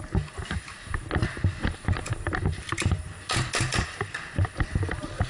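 Irregular sharp clicks and knocks, several a second, from an airsoft player on the move: footsteps on concrete and the rattle of carried gear. A cluster of sharper snaps comes about three and a half seconds in.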